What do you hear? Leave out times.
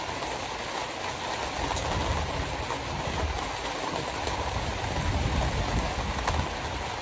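Steady road and tyre noise inside a moving car on a wet road.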